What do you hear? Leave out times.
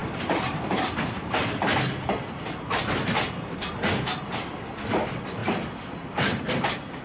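JR Freight DD51 diesel-hydraulic locomotive running as it hauls a freight train by.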